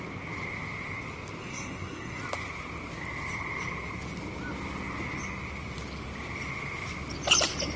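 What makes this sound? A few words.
frog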